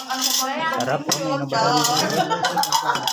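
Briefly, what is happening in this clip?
Spoons and serving utensils clinking against plates and pots as a shared meal is served, over several people talking at once.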